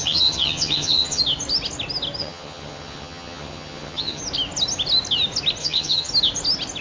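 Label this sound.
songbird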